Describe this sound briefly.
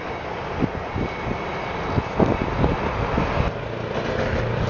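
Heavy truck driving by on a highway: a diesel tractor-trailer's engine and tyres over steady road traffic.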